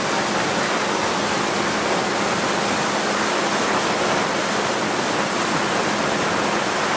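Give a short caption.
Boat engine running at a steady speed with a constant hum, under the hiss of rushing water and wind buffeting the microphone.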